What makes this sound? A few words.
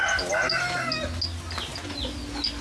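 rooster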